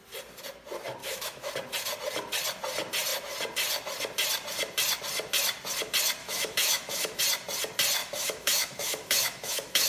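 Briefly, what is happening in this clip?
Backsaw crosscutting a 1x12 common pine board by hand.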